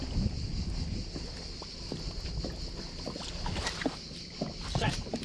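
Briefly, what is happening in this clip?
Wind on the microphone and water lapping against a boat's hull, coming and going unevenly, over a steady high hiss.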